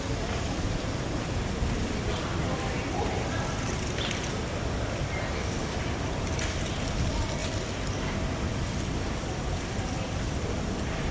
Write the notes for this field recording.
Spielende Kinder, Handwerker, Linienflugzeug, Passanten, Kinderwagen über Pflastersteine, Glockenschlag 17:00 Uhr von Kirche St Peter und Fraumünster, kl. Flugzeug, Rollkoffer über Pflastersteine.